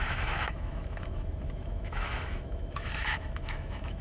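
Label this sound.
scrape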